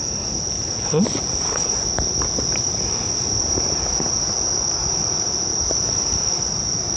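Crickets singing in one steady, continuous high-pitched tone, with a brief low voice sound about a second in.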